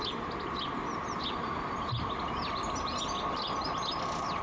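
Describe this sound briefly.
Birds singing and chirping throughout, while a Class 321 electric multiple unit approaches.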